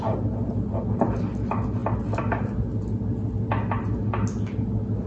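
A small utensil stirring thick powdered-sugar glaze in a ceramic cup: faint, irregular scrapes and light taps against the cup, over a low steady hum.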